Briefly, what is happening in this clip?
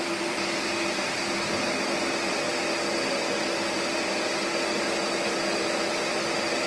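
MAHO four-axis CNC universal milling machine running: a steady whir of motors and fans with a constant hum under it, while its rotary table is turned.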